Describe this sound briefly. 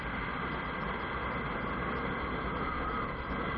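Honda CBF 125 motorcycle riding along a street: steady wind and road rush with the single-cylinder engine running underneath.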